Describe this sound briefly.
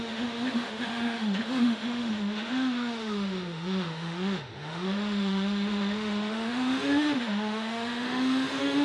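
Citroën C2 Super 1600 rally car heard from inside the cabin at full pace: its 1.6-litre four-cylinder engine revs climb and fall back again and again as it goes up and down the gears, with two deep drops in revs. A constant hiss of road and wind noise runs underneath.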